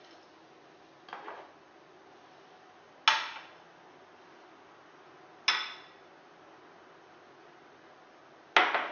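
Glass mixing bowls knocking and clinking against each other and the worktop: a faint knock, then single sharp clinks about three and five and a half seconds in, and two quick clinks close together near the end as the emptied bowl and spatula are put down.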